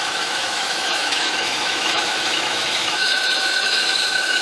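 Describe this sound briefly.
Steel bar stock clanking as it is handled.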